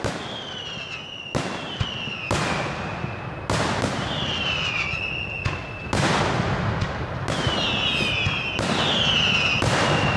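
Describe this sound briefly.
Daylight fireworks display. It opens with a rapid string of sharp bangs.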